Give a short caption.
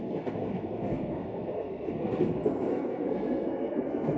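Karachi Circular Railway passenger train running along the track, heard from on board: a steady rumble of the moving coach with wheels clicking over the rails.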